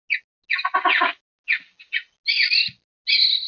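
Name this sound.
bird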